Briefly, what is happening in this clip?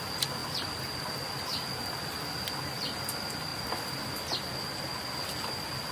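Forest ambience: a steady, high-pitched insect drone.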